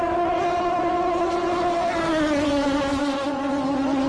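Racing speedboat engine running flat out at high revs with a steady droning tone, its pitch dropping a little about halfway through.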